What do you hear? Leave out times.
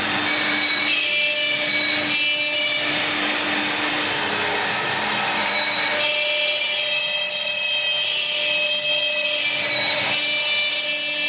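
Laguna Swift CNC router cutting 1/2" plywood: a steady spindle whine over the rasp of the bit in the wood.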